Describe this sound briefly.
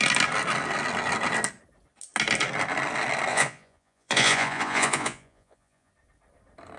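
Glass marbles rolling and clattering down a wooden marble-run slope, clicking off wooden block deflectors and clinking against one another as they gather in a toy tray.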